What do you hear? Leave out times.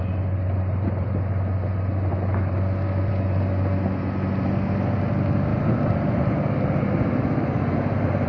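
Caterpillar motor grader's diesel engine running steadily under load as its blade spreads and levels gravel, with a continuous low hum and gravel grinding beneath the blade and tyres.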